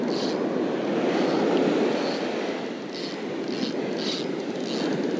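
Steady rushing of surf washing up the beach together with wind on the microphone, with brief brighter hisses every second or so.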